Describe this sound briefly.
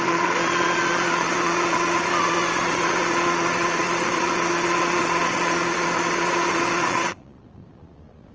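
Electric countertop blender running steadily at full speed, blending a liquid.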